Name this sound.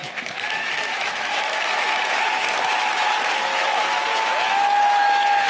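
audience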